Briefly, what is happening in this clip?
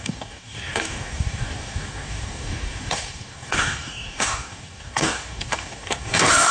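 Kindling being split with a small axe.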